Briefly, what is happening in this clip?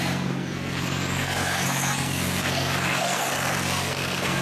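1/8-scale electric RC buggies racing on a dirt track: high electric-motor whines that rise and fall as the cars accelerate and brake, with tyre and dirt noise, over a steady low hum.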